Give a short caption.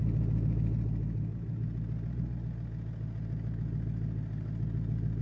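2009 Dodge Challenger's 6.1-litre HEMI V8 through an MBRP performance exhaust, idling steadily.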